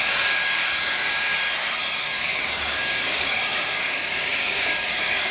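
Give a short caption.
Roidmi F8 Storm FX cordless stick vacuum cleaner running steadily: a rush of suction air with a steady high whine as its floor brush head is drawn over a rubber car floor mat.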